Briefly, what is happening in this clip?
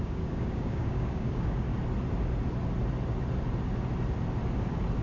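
Semi-truck's diesel engine running steadily at cruising speed with tyre and road noise, heard from inside the cab.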